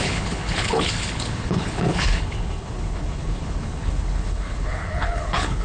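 A rooster crowing once, about a second long, near the end. A few sharp knocks in the first two seconds are the loudest sounds, over a steady low hum.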